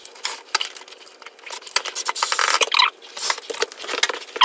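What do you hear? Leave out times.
Irregular clicking, scraping and rustling of hand work with tools and parts, with no motor clearly running.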